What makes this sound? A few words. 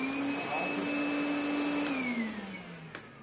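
vacuum cleaner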